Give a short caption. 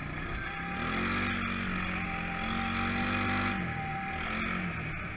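Polaris ACE 570's single-cylinder engine running under load on the move, its revs rising and falling over and over with the throttle.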